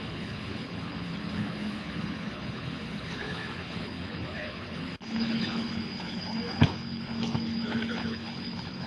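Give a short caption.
Outdoor football pitch sound: distant shouting of players over a steady low hum, with a few sharp thuds of a football being kicked.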